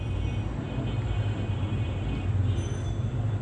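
A steady low rumble with a faint hiss and no distinct event.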